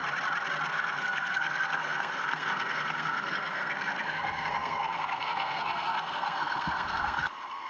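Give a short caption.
Model freight train running on OO-gauge layout track: wheels rattling over the rails and the locomotive's motor whirring, a steady mechanical clatter.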